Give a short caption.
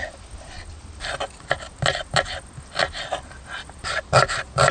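Kitchen knife chopping a peeled onion on a wooden cutting board.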